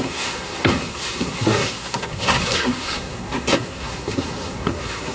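A man moving about under wooden attic rafters and handling a sloping roof window: a run of light knocks and creaks of wood and frame, the sharpest about half a second in, over a low room hiss.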